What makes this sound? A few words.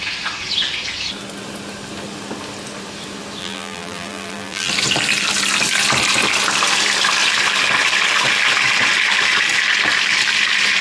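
frying food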